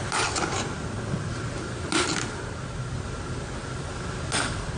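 Small scissors snipping the clear plastic ties that hold a doll to its cardboard packaging backing: three sharp snips about two seconds apart.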